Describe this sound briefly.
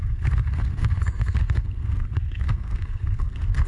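Wind rumbling on the microphone of a moving bicycle, over a dense, irregular crackle of tyres rolling on a gravel trail.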